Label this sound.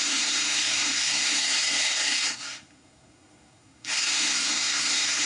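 toy motor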